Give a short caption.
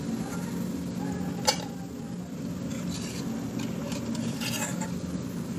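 Chana dal patties deep-frying in hot ghee in a metal kadhai, the ghee sizzling steadily as they cook to a light golden brown. A metal spatula clinks and scrapes against the kadhai now and then as the pieces are lifted out.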